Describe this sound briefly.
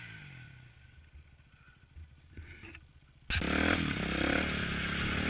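Enduro motorcycle engine revving up and down under throttle as the bike is ridden over rough dirt.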